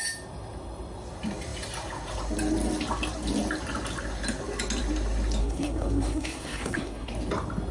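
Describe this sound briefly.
Kitchen work: dishes, pans and utensils clinking and knocking at irregular intervals.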